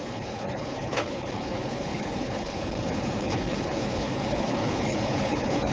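Road and engine noise heard inside a moving car, growing steadily louder as the car gathers speed. A single sharp click sounds about a second in.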